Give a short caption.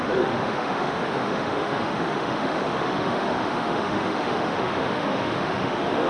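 Steady rush of a river flowing over a small weir: an even wash of water noise with no distinct events.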